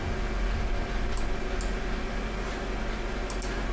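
Computer mouse clicks: two single clicks a bit under half a second apart, then a quick double click near the end, over a faint steady low hum.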